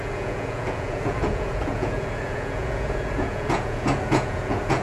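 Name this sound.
spoon on pot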